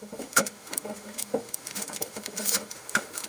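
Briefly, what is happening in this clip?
Irregular small clicks and rattles as a xenon low-beam bulb and its retaining clips are handled and seated in the back of a BMW Z4 headlight housing.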